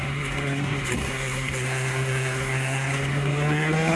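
Engine drone, steady at first, then its pitch slowly rising over the last second or so.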